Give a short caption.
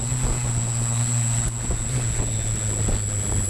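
Zion EX700 multicopter's electric motors and propellers humming steadily, heard up close from on board, with a thin high whine above.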